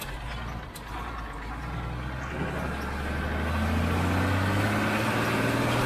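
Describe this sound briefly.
Tata S-model 4x4 truck's diesel engine heard from the open cab.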